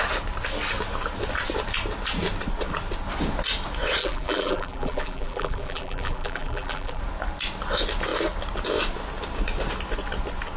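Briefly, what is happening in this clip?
Close-up eating sounds: crunchy bites into crispy fried pork, with chewing and irregular crisp crackles throughout.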